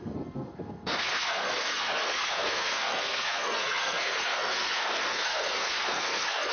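A multiple rocket launcher firing a salvo: after about a second of low wind rumble, a sudden loud, continuous rushing roar of rocket motors sets in and keeps going as launches ripple off one after another.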